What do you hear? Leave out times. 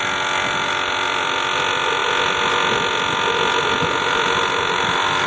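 Steady buzzing whine of a small electric pump feeding a homemade waste-oil burner, with high-pressure air hissing through the burner nozzle. No oil has reached the nozzle yet, so only air is coming through.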